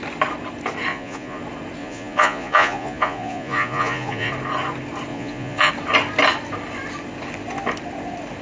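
Light clicks and knocks of fingers and fruit pieces against a plate as the fruit is picked over, about half a dozen sharp ones in two or three clusters, over a faint steady hum.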